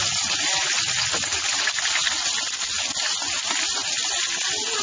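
Egg frying in hot oil in a wok, a loud steady sizzle, with a metal spatula scraping the pan now and then as the egg is broken up and stirred.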